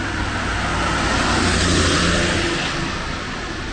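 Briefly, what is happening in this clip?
Road traffic passing on a city boulevard: engines and tyres swell and fade several times as vehicles go by, one of them a passenger jeepney.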